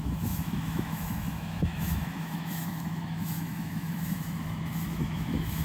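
Rice combine harvester's diesel engine running steadily while harvesting, a low rumble with a steady hum, and a single knock about one and a half seconds in.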